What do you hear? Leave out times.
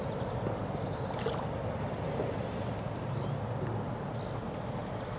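Steady low outdoor background noise with no distinct events, and a few faint high chirps.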